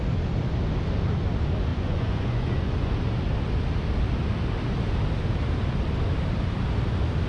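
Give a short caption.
Niagara's Bridal Veil and American Falls roaring: a loud, steady rush of falling water heard from the brink.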